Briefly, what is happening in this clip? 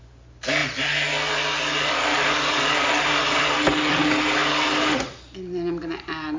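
Liquid is poured into a plastic pot of oils, with small splashes and knocks.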